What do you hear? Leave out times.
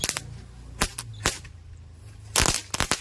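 Small Diwali firecrackers going off: two long runs of rapid crackling.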